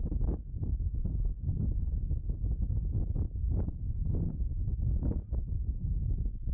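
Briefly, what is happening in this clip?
Wind buffeting the microphone: a loud, gusty low rumble that rises and falls in quick surges.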